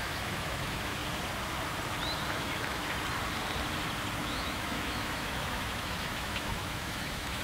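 Steady outdoor background noise at a level crossing while waiting for a train, with a couple of faint bird chirps.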